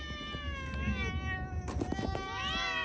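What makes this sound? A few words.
kitten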